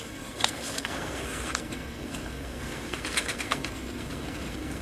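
Foil tuna pouch crinkling as it is squeezed and emptied, heard as scattered faint crackles and ticks, a cluster of them about three seconds in, over a steady low hum.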